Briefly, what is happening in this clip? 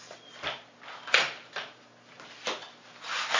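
Cardboard toy package with a plastic tray being opened and handled on a wooden tabletop: a few sharp knocks and clicks.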